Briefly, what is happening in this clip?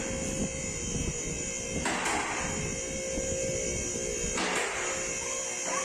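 Two-post vehicle lift raising an SUV.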